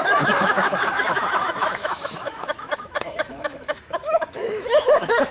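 Audience laughing and calling out, many voices at once. A dense crowd outburst in the first couple of seconds thins into scattered laughter.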